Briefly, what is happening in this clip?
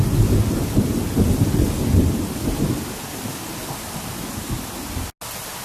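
Heavy rain falling steadily during a thunderstorm.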